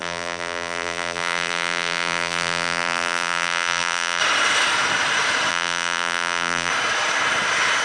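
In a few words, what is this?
turboprop engine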